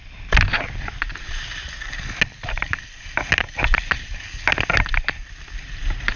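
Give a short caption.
Skis sliding and scraping over packed snow with wind rushing on an action camera's microphone, broken by frequent sharp knocks and thumps.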